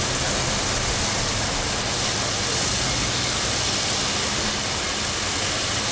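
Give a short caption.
Steady rushing noise of a fire hydrant's water jet mixed with street traffic.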